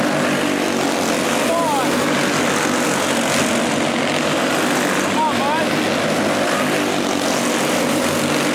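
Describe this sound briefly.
Several quarter midget race cars' small single-cylinder Honda GX160 engines running at racing speed together, a loud steady buzzing drone.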